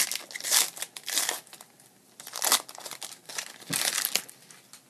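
Foil trading-card pack being torn open and its wrapper crinkled, in about four bursts of crackling that die away near the end.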